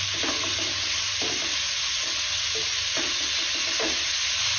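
Sliced button mushrooms and garlic sizzling in oil in a nonstick wok, with a wooden spatula scraping and tossing them in repeated strokes as they are sautéed until slightly wilted.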